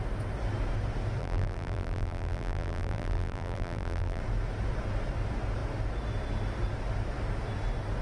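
Steady low electrical hum under a constant hiss of background noise, with no distinct events.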